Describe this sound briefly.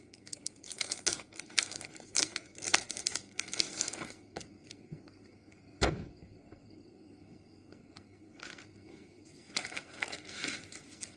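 Clear plastic packaging of sticky-note sets crinkling and rustling as the packs are handled, in irregular bursts with short pauses.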